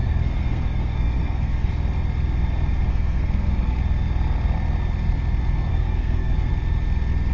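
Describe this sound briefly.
Piston engine of a single-engine propeller aircraft running at low power, heard from inside the cockpit as a steady low drone.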